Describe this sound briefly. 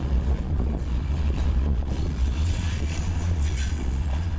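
Freight train's open gondola wagons rolling past on the rails: a steady heavy rumble with wheel-on-rail clatter.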